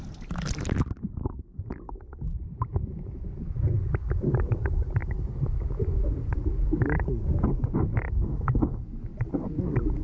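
A splash as the microphone plunges into the sea, then a muffled, low underwater rumble of moving water with many small clicks and knocks.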